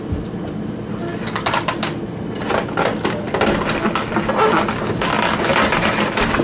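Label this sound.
plastic container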